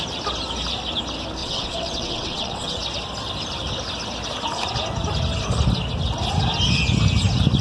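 Birds chirping in the background over a steady outdoor hush. A low rumble swells up about halfway through and stays to the end.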